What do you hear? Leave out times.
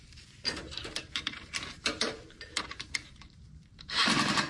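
Hand tools and metal parts clicking, knocking and scraping while a carburetor is bolted back onto a small Tecumseh engine's intake manifold. Irregular sharp clicks are mixed with a few short rasping bursts.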